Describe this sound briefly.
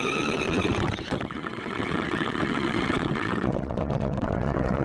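A toy RC car's electric motor whines and climbs in pitch as the car speeds up, over heavy rattling from its tyres and chassis on rock, heard up close from a phone riding on the car.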